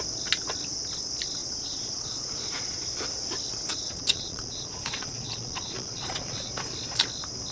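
Steady chorus of crickets with another insect chirping in an even rhythm, and a few short sharp clicks of a fork against a plate while eating.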